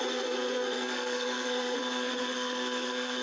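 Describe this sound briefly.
Bench grinder fitted with a semi-hard buffing wheel, its motor running with a steady whine.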